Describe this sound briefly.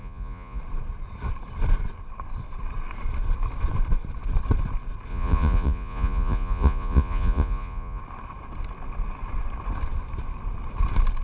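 Mountain bike running fast down a dirt trail: tyres rumbling over the ground, with repeated knocks and rattles from the bike over bumps and a steady high hum on top.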